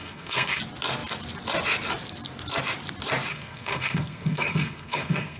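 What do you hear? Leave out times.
Kitchen knife chopping fresh parsley on a wooden cutting board.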